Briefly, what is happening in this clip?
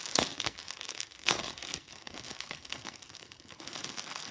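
Clear plastic packaging crinkling and crackling as hands pull at it and handle the small bags of diamond-painting drills inside, with a few sharper crackles.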